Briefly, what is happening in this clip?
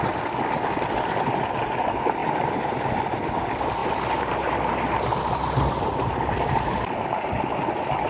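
Floodwater rushing in a steady, noisy stream.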